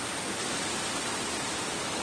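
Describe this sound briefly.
Ocean surf breaking in the shallows: a steady, even rush of white water.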